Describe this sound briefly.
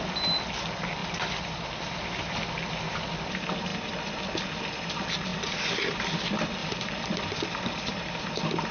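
Kitchen cooking sounds.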